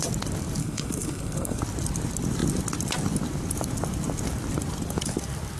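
Wood fire burning in an earth tandoor pit: irregular sharp crackles and snaps from the coals over a steady low rumble.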